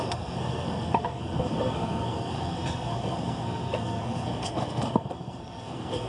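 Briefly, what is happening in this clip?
Steady hum of rooftop air-conditioning machinery, broken by a few short metal knocks and squeaks from hand work on an opened package unit.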